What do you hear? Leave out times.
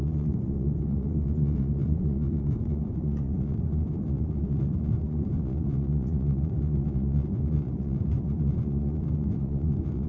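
Steady low roar inside the cabin of an Airbus A330 in flight: its engines and the rush of air past the fuselage, heard from a window seat.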